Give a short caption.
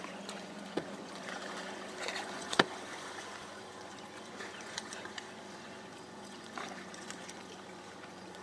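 Boat's outboard motor running at low speed, a faint steady hum under soft water lapping, with a few sharp knocks.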